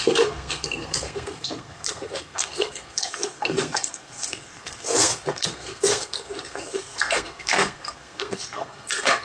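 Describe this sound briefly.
Eating by hand with the mouth close to the microphone: chewing and lip smacking, heard as many short sharp wet clicks at an uneven pace, along with fingers mixing rice on a plate.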